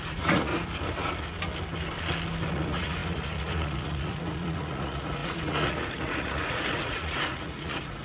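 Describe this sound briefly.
Stick welding on a steel brace: the arc of the welding rod gives a steady crackling hiss.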